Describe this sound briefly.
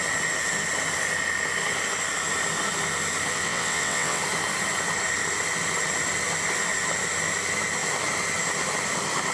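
Electric blender's motor running steadily at speed, its blade whipping thick raw honey, with a steady high-pitched whine.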